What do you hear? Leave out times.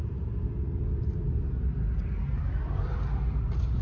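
Steady low rumble of a car driving: engine and road noise.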